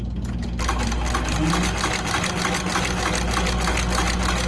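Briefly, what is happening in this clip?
Sewing machine stitching a leather seam: a steady motor hum under a fast, even run of needle strokes.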